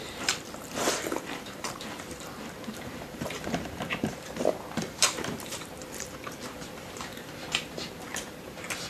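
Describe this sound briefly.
Close-up eating sounds: chewing and mouth clicks, with fingers mixing rice on a steel plate, as scattered soft clicks and rustles.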